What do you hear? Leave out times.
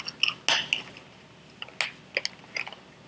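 Clear plastic bag crinkling and crackling as it is handled and filled with chocolate filling.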